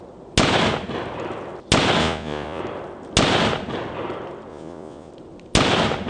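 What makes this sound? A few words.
rifle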